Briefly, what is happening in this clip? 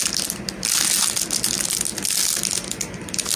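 Clear plastic packaging bags crinkling in a hand as the wrapped items are handled. The rustling comes in irregular bursts.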